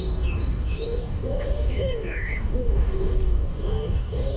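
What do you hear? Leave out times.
Early-spring birdsong.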